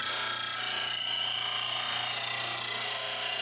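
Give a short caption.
Oregon bench blade grinder's 1/3-horsepower wheel running with a steady hum while a lawn mower blade's steel edge is pressed to it, giving a loud, continuous harsh grinding.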